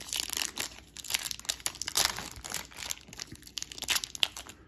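Foil wrapper of a Topps Chrome baseball card pack crinkling in quick, irregular crackles as it is pulled open by hand.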